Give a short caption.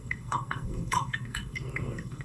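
Paintbrushes swirled in a glass jar of rinse water: faint, irregular small clicks and splashes as the brushes knock against the jar.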